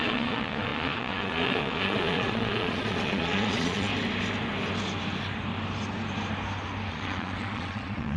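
Airbus A320neo airliner's turbofan engines at takeoff thrust as it climbs away overhead: a steady broad jet noise that slowly fades as the aircraft recedes, with the high hiss dropping away and a brief thump near the end.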